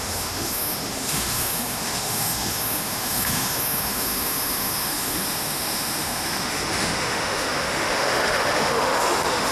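Outdoor ambience: steady high-pitched insect chirring over a continuous background hiss.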